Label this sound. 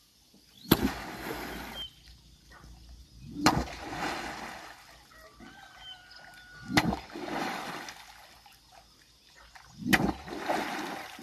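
pole splash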